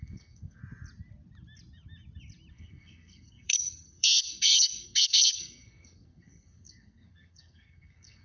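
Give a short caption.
Caged black francolins calling.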